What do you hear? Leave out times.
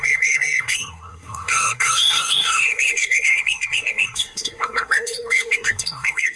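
Javan myna calling loudly in breeding condition.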